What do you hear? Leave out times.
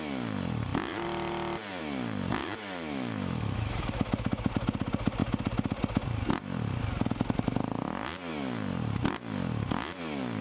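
2021 Yamaha YZ250F's single-cylinder four-stroke engine running through its stock exhaust.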